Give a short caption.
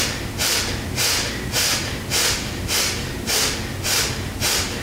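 Kapalabhati (breath of fire) breathing.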